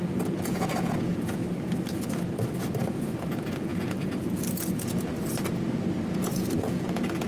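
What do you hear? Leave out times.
Pencil scratching on paper with light clicks and scrapes as steel saw plates, the wooden tote and a tape measure are handled on the workbench, over a steady low hum.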